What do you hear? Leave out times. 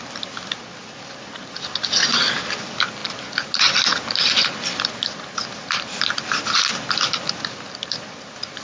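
Plastic pieces of a Mini Rhombiminx twisty puzzle clicking and clacking as its faces are turned by hand. The turns come in irregular runs.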